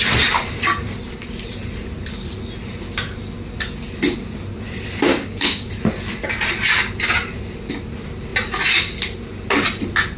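Clinks and scrapes of an opened metal tin of wet cat food and a plastic bowl as the food is scooped out of the tin into the bowl: scattered light knocks, the sharpest two a little past halfway.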